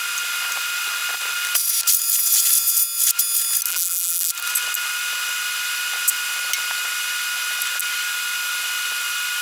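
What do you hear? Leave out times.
Electric pressure washer running: a steady motor whine over the hiss of the water jet, stopping and restarting a few times.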